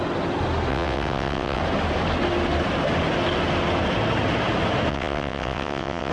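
Shallow mountain stream running over boulders and stones, a steady rushing of water.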